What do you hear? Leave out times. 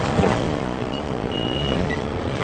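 Heavy diesel truck backing up.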